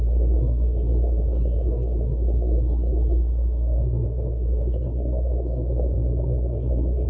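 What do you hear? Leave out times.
A 2003 Ford Mustang SVT Cobra's supercharged 4.6-litre V8 idling steadily just after being started.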